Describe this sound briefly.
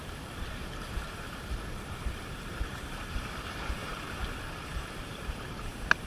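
Small waves lapping and splashing against rocks right at the camera.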